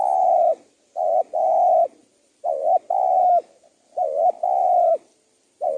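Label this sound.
dove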